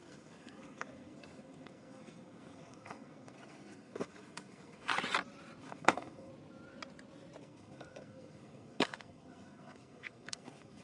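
Plastic pesticide bottles, caps and a foil packet being handled: scattered sharp clicks and a short crinkle, the loudest click a little over five and a half seconds in.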